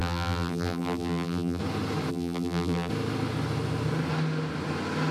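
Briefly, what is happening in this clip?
Corvette drift car's engine running, steady throughout.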